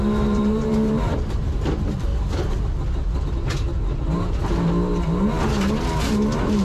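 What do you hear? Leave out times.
Wartburg 353WR rally car's three-cylinder two-stroke engine running hard from inside the cabin, its note climbing and dropping several times as the car is driven through the gears and on and off the throttle, with a steady road rumble and occasional knocks from the car running over bumps.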